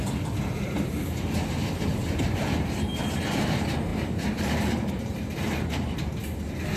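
Freight train of loaded gondola cars rolling past: a steady rumble of steel wheels on the rails with clacking as the wheels cross rail joints.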